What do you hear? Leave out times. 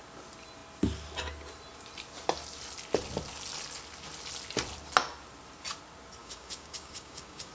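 Hands mixing moist cornbread dressing in a stainless steel bowl, with several knocks against the bowl.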